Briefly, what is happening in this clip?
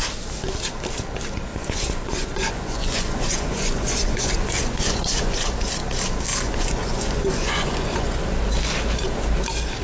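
A spatula scraping thick cake batter out of a mixing bowl in quick, repeated strokes, with a few light knocks against the bowl.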